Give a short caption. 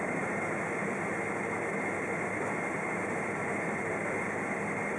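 Steady cabin noise inside a Boeing 777-200 taxiing, its jet engines at idle with a steady high whine over the rush of air.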